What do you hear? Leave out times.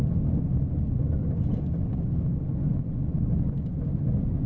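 Steady low rumble of a moving vehicle, road and wind noise buffeting the microphone.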